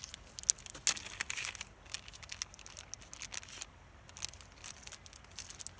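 Crinkling of a small plastic tackle packet, with scattered sharp clicks, while beads are taken out for a fishing rig.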